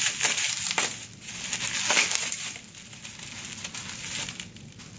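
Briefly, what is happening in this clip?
Plastic bubble wrap crinkling and rustling in irregular bursts as it is pulled off a scooter wheel and crumpled in the hands.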